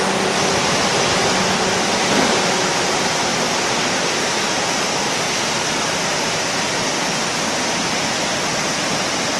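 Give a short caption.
Steady hiss of falling rain, even and unbroken.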